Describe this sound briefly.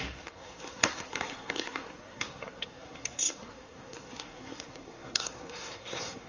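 Close-up mukbang eating sounds: crunchy green papaya salad being bitten and chewed, with a fork and spoon clicking and scraping against the food trays as she scoops.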